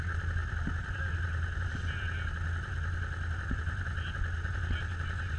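Quad ATV engines idling on the trail ahead, a steady low hum, with a steady higher-pitched drone over it.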